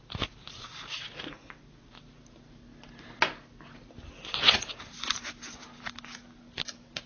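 Handling noise close to the microphone: scattered clicks and knocks with short rustling, scraping bursts, the loudest a little before the middle. A faint steady hum comes in about halfway through.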